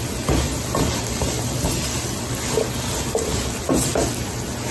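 A spatula stirring sliced mushrooms and green banana in a granite-coated nonstick pan, with soft irregular scrapes and knocks against the pan over a steady sizzle of frying.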